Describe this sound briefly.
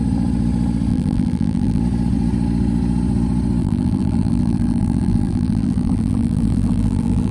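A 1977 Honda CB400 Four's air-cooled inline-four engine idling steadily, started warm without the choke.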